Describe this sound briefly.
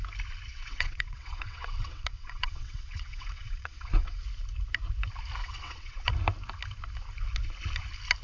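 Shallow muddy water splashing and sloshing as a person wades through it, with scattered small splashes and a steady low rumble underneath.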